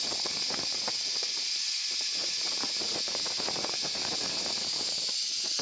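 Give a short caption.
Zipline trolley running along the overhead cable: a steady high hiss, with scattered crackles throughout.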